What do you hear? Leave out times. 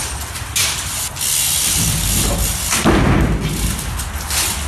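BMX bike tyres rolling over concrete and a wooden plank bank ramp, with about half a dozen sharp bangs and thuds as the wheels land and hit the boards, echoing in a large empty hall.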